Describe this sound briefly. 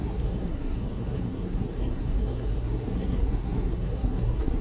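In-cabin sound of a Suzuki Jimny JA11 on the move: its small three-cylinder turbo engine and road noise make a steady low rumble.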